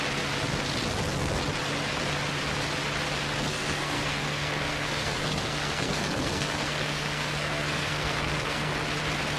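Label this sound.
motorcycle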